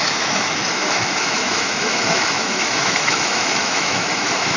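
Steady bubbling and churning of Mud Volcano, a steaming thermal pool of muddy water.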